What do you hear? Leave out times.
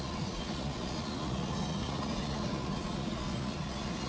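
CSX Q165 intermodal freight train of double-stack container well cars rolling past: a steady rumble of steel wheels on rail.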